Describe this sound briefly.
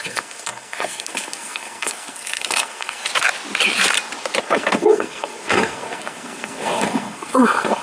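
Irregular clicks, knocks and rustles of a handheld phone camera being moved about, with faint murmured voices in between.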